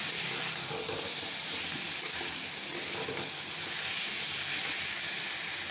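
Potatoes, onions and masala frying in oil in a metal kadhai, sizzling steadily, while a flat steel spatula stirs freshly added chopped tomatoes into them with occasional light scrapes against the pan.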